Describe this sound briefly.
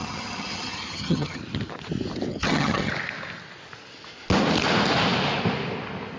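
Consumer fireworks mortar shells going off.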